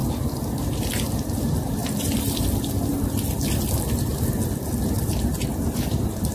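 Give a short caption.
Water spraying from a garden hose nozzle onto a dog's coat, splashing and dripping on wet tiles.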